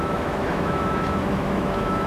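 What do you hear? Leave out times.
Battery locomotive shunting wagons slowly along the yard track: a steady low rumble with a faint hum.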